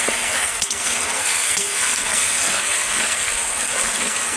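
Onion, ginger-garlic and tomato masala paste sizzling in hot oil in a metal kadai while a metal spatula stirs it, with two sharp clicks of the spatula against the pan about a second apart near the start. This is the masala being fried down (kosha) until it turns red and releases its oil.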